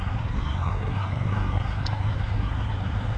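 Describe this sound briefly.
2022 Honda Grom's 124 cc single-cylinder engine running while riding, steady throughout, its pitch rising and falling slightly.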